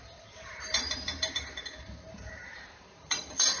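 Steel kitchen utensils clinking: a quick run of light metallic taps with a brief high ring about a second in, then a few fainter taps, and one sharper knock near the end.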